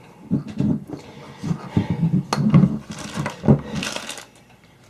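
Handling noises: several soft knocks and a few sharp clicks, with a rustle of a small plastic bag of screws about three seconds in.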